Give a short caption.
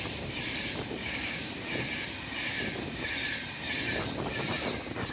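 Class 390 Pendolino electric train passing through the station without stopping: a rising approach.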